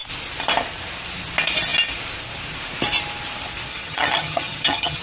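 Scattered light metallic clicks and clinks from small drum brake parts and hand tools being handled, one ringing briefly about two and a half seconds in.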